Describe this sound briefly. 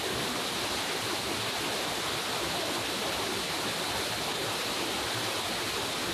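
Small waterfall pouring into a rocky stream pool: a steady rush of falling and splashing water.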